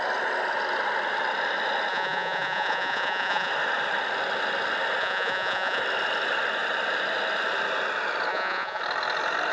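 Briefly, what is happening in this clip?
Hydraulic RC scale model of a Volvo L250G wheel loader working: a steady whir of its electric motor and hydraulic pump mixed with the diesel engine of its sound module.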